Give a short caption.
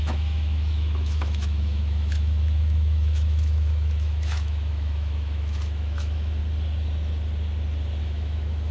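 Car engine idling: a steady low rumble that slowly swells and eases.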